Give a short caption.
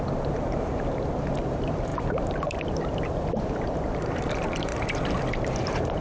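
River water lapping and trickling around a landing net held in the shallows, with scattered small drips and plops.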